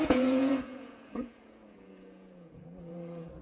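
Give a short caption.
Hillclimb race car engines accelerating through a hairpin.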